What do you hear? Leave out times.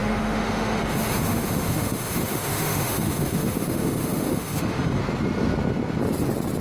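Engine and belt conveyor of a truck-mounted aluminium seed and fertilizer tender running steadily, the sound changing abruptly several times.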